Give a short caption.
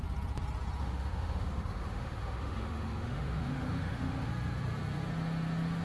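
Wood-Mizer LX150 band sawmill's engine running steadily.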